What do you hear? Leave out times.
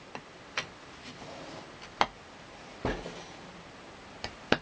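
About a dozen irregular sharp metallic knocks and clinks of hand tools on the cast-iron jaw of a Record No. 5 vise, as the jaw's screws are worked at; the screws are seized and will not come loose.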